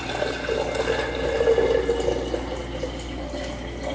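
Water poured from a glass jug into a glass mason jar over a layer of pea seeds: a steady pouring splash that tapers off near the end as the jar fills.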